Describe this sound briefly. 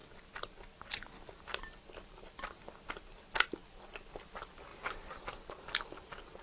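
Close-miked chewing of Carbo Buldak stir-fried noodles: irregular wet mouth clicks and smacks that keep on without a break.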